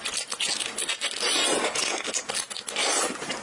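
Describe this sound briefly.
Close-miked eating of a raw prawn: many irregular crackling and scraping clicks from the shell.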